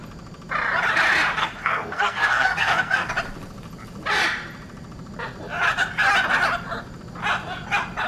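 Hyacinth macaw calling: a run of loud, harsh squawks, several of them drawn out for a second or more, with a short single squawk about halfway through.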